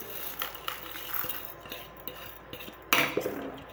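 Dry spice seeds brushed off a stainless steel plate into a steel mixer-grinder jar: light rustling and small clinks, then a sharper metal clatter of the plate against the jar about three seconds in.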